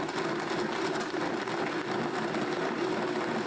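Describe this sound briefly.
High-speed blender puréeing soaked dates, water and sliced strawberries into a smooth syrup.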